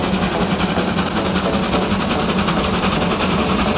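B-type steam locomotive No. 8347 rolling slowly past along the track: a steady low rumble with fast, regular ticking.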